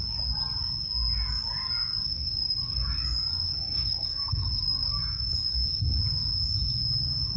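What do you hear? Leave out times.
Garden ambience: insects keep up a steady high-pitched drone while birds chirp.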